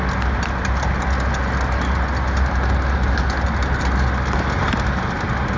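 Small ice pellets from freezing rain ticking in quick, irregular clicks as they hit the ice-crusted metal top of a window air conditioner, over a steady low rumble.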